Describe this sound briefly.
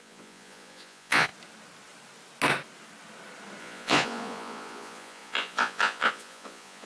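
A hammer tapping a bench chisel into a Taiwan cypress board, chopping along the marked lines of a dovetail joint. The taps are sharp and light, some single and some in quick runs of two to four, with short pauses between them.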